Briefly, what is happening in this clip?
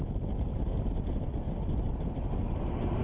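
Supercharged Ford Mustang GT's V8 engine and exhaust under way, mixed with heavy wind rush over an outside-mounted camera.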